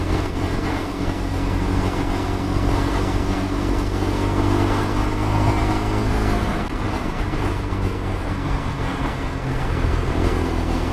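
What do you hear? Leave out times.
A 125 cc motorcycle engine running under way, its pitch climbing and dropping back several times as the rider accelerates and eases off, over steady wind noise on the microphone.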